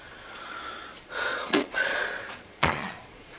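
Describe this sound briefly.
Someone rummaging through kitchen cupboards.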